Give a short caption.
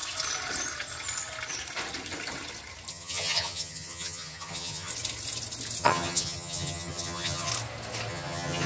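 Water sloshing and pouring as rice is washed in a metal basin and water is poured from a cup into a cooking pot. A few sharp knocks of metal pot and lid come through.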